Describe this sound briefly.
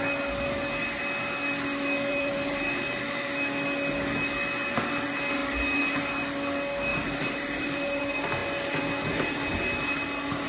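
Cordless stick vacuum running steadily with a high motor whine as it sucks up cement grit from the floor.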